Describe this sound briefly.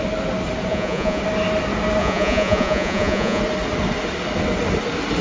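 A Pesa Elf EN76 electric multiple unit pulling out and passing close, with steady wheel-on-rail rumble.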